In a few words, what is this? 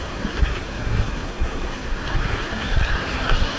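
surf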